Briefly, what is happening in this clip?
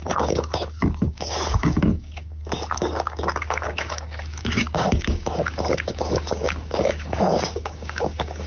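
A French bulldog biting into and chewing okra stuffed with meat: irregular crunching bites and chewing in runs, with short pauses between mouthfuls.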